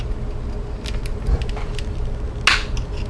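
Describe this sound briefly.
Plastic retaining clips of a Samsung laptop's screen bezel snapping loose as the bezel is pried off by hand.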